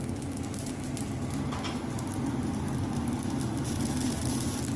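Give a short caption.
Fried rice sizzling on a steel teppanyaki griddle over a steady low hum.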